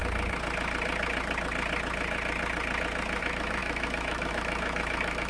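Citroën C25-based motorhome's engine idling steadily, heard close up in the open engine bay. Its deep low rumble drops a step about half a second in.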